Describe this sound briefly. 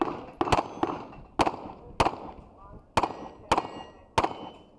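Rapid pistol fire from a 9mm Sig Sauer P320 X5 Legion, about sixteen shots in quick strings, some in close pairs. Steel targets ring with a short metallic ping after many of the hits.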